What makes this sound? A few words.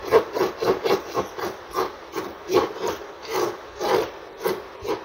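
macaw beak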